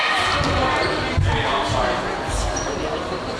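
The tail of a loud shouted team cheer cutting off at the start, then voices echoing in a gymnasium. A few low thuds and one sharp smack about one and a half seconds in come from a volleyball bouncing on the hardwood floor.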